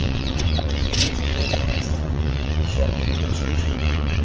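Small birds chirping, a run of short high chirps in the first two seconds and a few more later, over a steady low background rumble.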